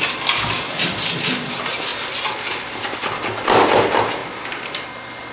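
Steel knife rubbed over Venetian plaster in quick repeated strokes, burnishing the surface to a gloss. A sudden knock about three and a half seconds in, after which the strokes die away.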